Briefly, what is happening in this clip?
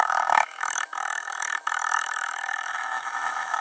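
Turning gouge cutting into an ash platter blank spinning on a wood lathe.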